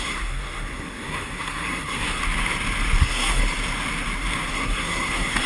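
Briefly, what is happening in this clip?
Wind rushing over the camera microphone and snowboard edges scraping across groomed snow during a fast downhill run, swelling and fading.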